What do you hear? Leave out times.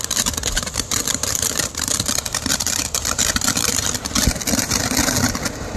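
Iron Giant firework fountain.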